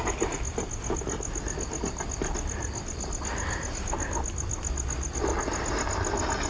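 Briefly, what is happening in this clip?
A steady high insect trill runs throughout.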